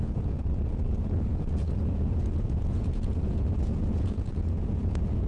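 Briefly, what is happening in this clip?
Steady low rumble of a moving vehicle heard from inside the cabin: road and engine noise while driving, with a few faint clicks.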